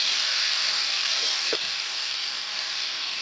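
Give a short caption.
Stir-fry of shishito peppers and dried anchovies sizzling in a frying pan.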